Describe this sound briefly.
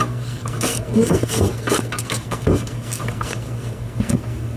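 Irregular metal clicks and clinks of a hand wrench turning the 2.4 L Ecotec's crankshaft by its bolt, with the new timing chain running over the sprockets.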